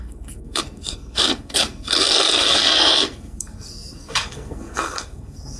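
Light plastic clicks and taps from handling a small plastic DIY candy-drink toy and its straw, with one even hissing noise lasting about a second, about two seconds in.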